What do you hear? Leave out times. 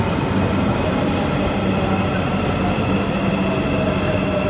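Marmaray commuter train running into an underground station: a steady rumble and electric hum.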